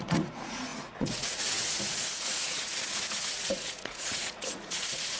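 A thin plastic carry bag rustling and crinkling continuously as it is handled and opened around a takeout lunchbox, after a couple of knocks near the start.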